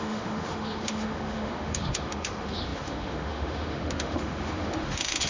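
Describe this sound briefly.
Ratcheting crimp tool clicking as it crimps an N connector onto LMR400 coax cable.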